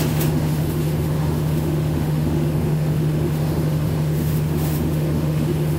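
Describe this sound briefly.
Steady low hum of room tone.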